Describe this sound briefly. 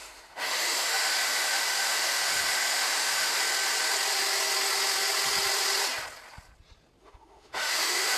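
Chainsaw carving into a wooden figure.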